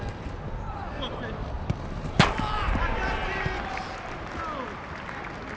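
Football match crowd and players shouting, with a single sharp ball strike about two seconds in, followed by a swell of cheering as a goal goes in.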